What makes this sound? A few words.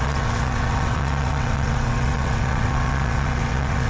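pressure washer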